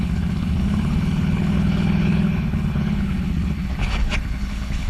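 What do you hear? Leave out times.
Can-Am ATV engine running steadily under way on a muddy trail.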